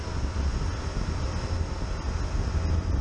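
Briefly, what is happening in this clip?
Fiat Panda driving at speed, with engine and tyre-on-road rumble.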